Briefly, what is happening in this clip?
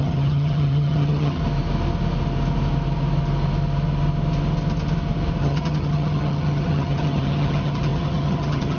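Interior of a LiAZ-5292.65 city bus on the move: the engine runs with a low drone that shifts in pitch as the bus changes speed, under a steady whine.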